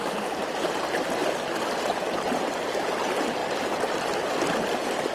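Steady rushing of a fast river current through a choppy riffle, the river running high after a flood.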